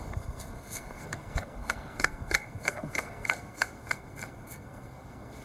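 Light, regular clicks, about three a second, as the SPI 3x afocal germanium lens is twisted and screwed into its plastic mount on a FLIR M24 Recon thermal imager, with soft handling rubs.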